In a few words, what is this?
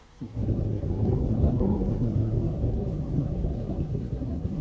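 thunderstorm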